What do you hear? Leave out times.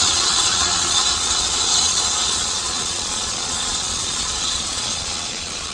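BR Standard Class 5 steam locomotive No. 73082 moving away on the adjacent track.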